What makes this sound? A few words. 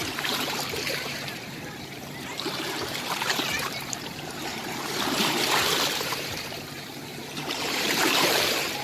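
sea water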